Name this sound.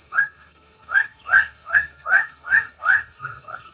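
animal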